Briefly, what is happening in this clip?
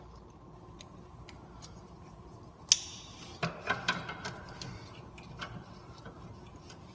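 Hand tools clicking and clinking under a vehicle as a downstream oxygen sensor is wrenched into place.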